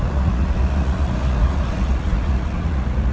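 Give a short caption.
Steady low rumble of road traffic and a car idling, with a faint hiss over it.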